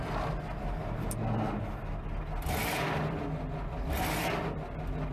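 Lincoln Continental's V8 engine running steadily as the car rolls along slowly, heard from inside the cabin. Two brief swishing noises come about three seconds in and again about four and a half seconds in.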